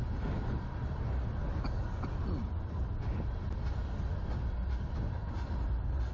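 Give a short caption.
CN manifest freight train's covered hoppers and tank cars rolling past: a steady, heavy rumble of steel wheels on rail, with scattered clicks from the wheels and couplings.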